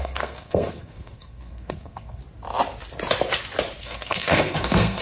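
Wrapping on a book crinkling and tearing as it is peeled off by hand. There is a short tap just under half a second in, then bursts of rustling from about two and a half seconds in.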